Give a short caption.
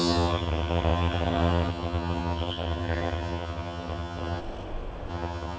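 Motorcycle under way, heard from the rider's seat.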